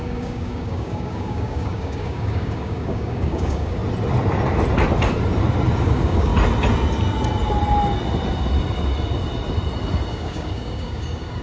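Hiroden Green Mover LEX low-floor tram passing close by on street track: a rumble that builds and fades, two sharp clacks from the wheels near the middle, and a slightly falling whine as it goes past.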